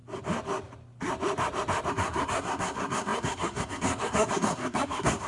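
Hand saw cutting through wood: a few short starting strokes, then quick, even back-and-forth sawing from about a second in, stopping just before the end.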